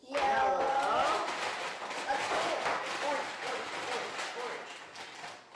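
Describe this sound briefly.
Voices of a woman and children talking indistinctly over one another.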